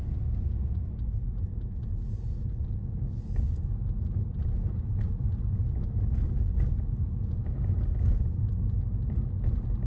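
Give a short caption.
Car on the move.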